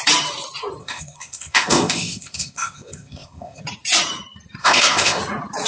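A small wire hamster cage being handled: its bars and door rattle and clink in a run of irregular knocks, loudest near the end.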